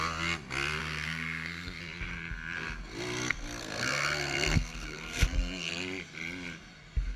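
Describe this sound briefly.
Two-stroke motocross bike engine at race pace.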